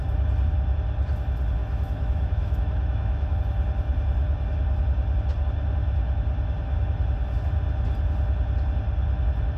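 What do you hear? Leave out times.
Steady low rumble with a constant machinery hum from a moored tanker's running plant.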